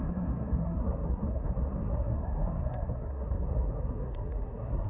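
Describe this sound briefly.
Jet airliner engine noise: the roar of a climbing jet.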